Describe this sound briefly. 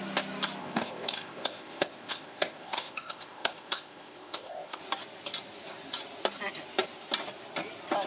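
Metal spatulas clinking and scraping rapidly and irregularly against a wide wok as noodles, egg and vegetables are stir-fried, over a steady sizzle.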